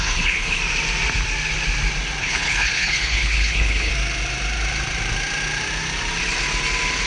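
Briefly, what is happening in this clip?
Onboard sound of a go-kart engine under racing load.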